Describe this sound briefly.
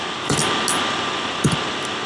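Computer mouse and keyboard clicks, about ten short, sharp clicks at irregular intervals.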